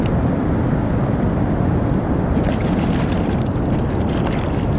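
Wind buffeting the microphone: a steady, loud low rumble. Faint light splashes come through around the middle as a dog wades through shallow water.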